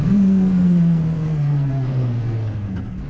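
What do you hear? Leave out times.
Citroen C2 Super 1600 rally car's 1.6-litre four-cylinder engine heard from the cockpit, its revs falling steadily as the car slows.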